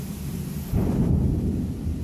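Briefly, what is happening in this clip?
Thunder rolling over steady rain.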